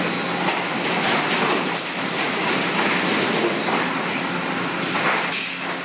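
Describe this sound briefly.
Hardwood sawmill machinery running: chain conveyors and rollers carrying sawn boards, a steady hum under frequent, irregular clattering knocks.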